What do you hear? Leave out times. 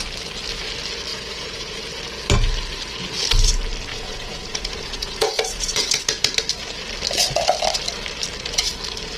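Shredded carrots, onion and meat strips sizzling faintly in an Instant Pot's stainless steel inner pot, with a few knocks and a quick rattle of clicks as raw rice is added.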